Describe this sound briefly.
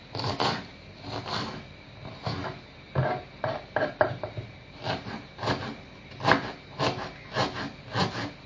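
Kitchen knife chopping a red onion on a wooden cutting board.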